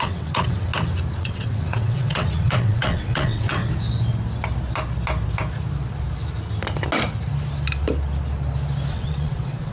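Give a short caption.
Sharp metal taps and clicks from a flat-blade screwdriver worked against the keeper-plate tab between the lock nuts of a semi-truck axle hub, folding the tab down.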